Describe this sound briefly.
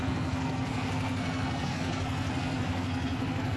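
Engine of a small passenger boat running steadily under way, a loud even drone with a constant low hum that neither rises nor falls.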